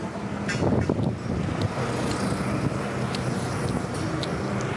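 Road traffic noise: motor vehicle engines running with a steady low hum, a small motor vehicle approaching along the road.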